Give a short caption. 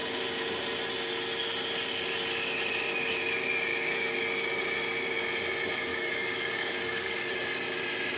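Horizontal metal-cutting band saw running at low speed, its new blade cutting slowly through a metal block at the half-speed, half-feed break-in rate.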